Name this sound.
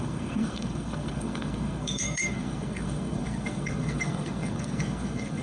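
clink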